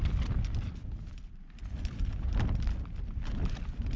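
Wind gusting against a trekking-pole tent: a steady low rumble of wind with the tent fabric flapping and crackling, easing briefly about one and a half seconds in, then picking up again.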